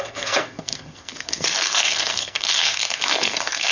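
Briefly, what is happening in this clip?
Foil wrapper of a Panini Prizm Fast Break trading card pack crinkling as it is handled and opened.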